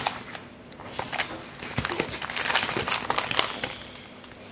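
Paper wrapping and plastic packaging rustling and crinkling as a rolled diamond-painting canvas is unrolled by hand, in irregular handling rustles with a brief pause about three and a half seconds in.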